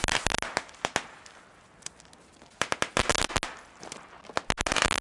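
Small 'Kalaschnikow 20' firework going off: rapid sharp cracks and bangs in several bursts, with hissing between them.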